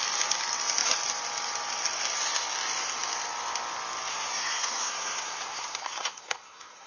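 Iguana meat sizzling and crackling on a charcoal grill, with scattered small pops over a steady hiss. About six seconds in, the grill lid is shut with a couple of sharp clacks and the sizzle turns much quieter.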